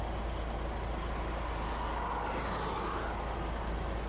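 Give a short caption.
Steady highway traffic running close by, tyres and engines making a continuous noise, with several vehicles sweeping past one after another, rising and falling in pitch as they pass.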